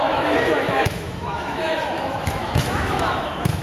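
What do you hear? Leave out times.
Red rubber dodgeballs being thrown, bouncing and thudding on a hardwood gym floor, many sharp hits scattered through, under continuous shouting and chatter from players and spectators.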